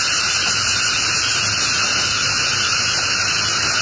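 Steady, even hiss like static, strongest in the upper range, with no distinct calls, knocks or other events.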